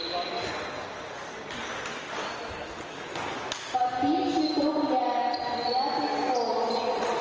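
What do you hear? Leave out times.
Table tennis balls clicking sharply off bats and tables, a rally of short knocks over a hum of many people chattering in a large echoing hall.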